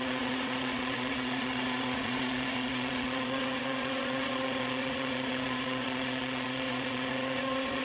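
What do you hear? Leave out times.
Small single-serve blender puréeing cooked butternut squash.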